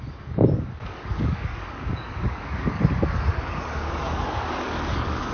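Road traffic noise: a steady rush of passing vehicle engines and tyres over a low rumble, swelling a little and easing near the end.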